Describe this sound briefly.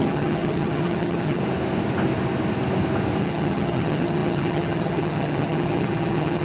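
Steady low hum and air rush inside a city bus, its engine and ventilation fan running.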